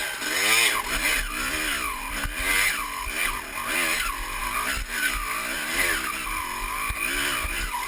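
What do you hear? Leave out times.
Honda CR250's two-stroke single-cylinder engine, heard from the rider's helmet, revving hard under load as the dirt bike climbs. Its pitch keeps rising and falling with the throttle.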